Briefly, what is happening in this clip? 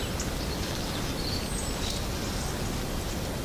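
Steady low background rumble, with small birds giving scattered short, high chirps and calls throughout.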